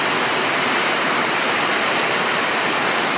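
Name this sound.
water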